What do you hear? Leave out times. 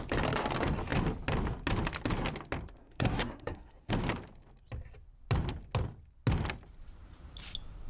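Small sledge hammer tapping molly-bolt anchors into holes in a plastic kayak deck.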